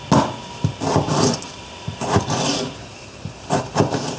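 Spyderco Native 5 folding knife slicing a firm tomato on a cutting board. A sharp tap of the blade on the board comes about a third of a second in, then several softer slicing strokes and taps.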